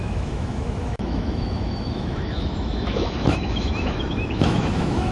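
Woodland ambience over a steady low background rumble, with a few short bird chirps about halfway through and a few curved whistled bird notes near the end. Two sharp clicks stand out, one just before the chirps and one about a second later.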